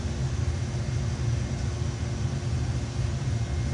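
Steady low roar of a glass studio's running gas-fired furnace and its blowers, unbroken, with a faint steady hum above it.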